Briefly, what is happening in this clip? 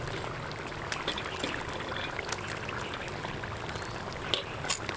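Spring rolls deep-frying in hot oil in a wok.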